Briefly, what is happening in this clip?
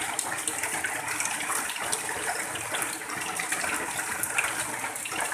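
Heavy rain falling steadily, with rainwater running off the edge of a tin roof in a pouring stream, a dense patter throughout.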